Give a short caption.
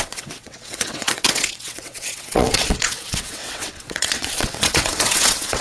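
A sealed cardboard trading-card box being opened: its seal sticker cut and torn, and the paperboard lid worked loose. Irregular scrapes, ticks and tearing.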